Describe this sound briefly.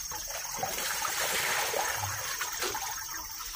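Water trickling.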